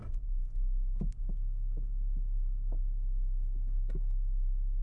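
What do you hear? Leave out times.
An engine running steadily with a low hum, with scattered short knocks and clicks over it.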